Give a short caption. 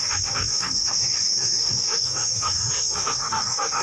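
A steady high-pitched insect chorus.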